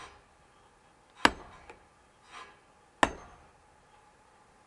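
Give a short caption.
Axe chopping firewood on a chopping block.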